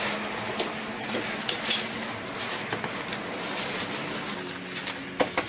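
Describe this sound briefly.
Bursts of scraping and clinking from a steel trowel working adhesive mortar and knocking against the bucket, several separate bouts of rapid scrapes.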